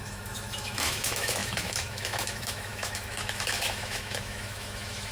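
Plastic instant-noodle packet crinkling and rustling as it is handled, a run of irregular small clicks and crackles, over a low steady hum.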